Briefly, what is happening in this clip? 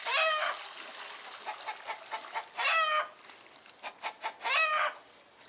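A chicken held pinned to the ground gives three short squawks.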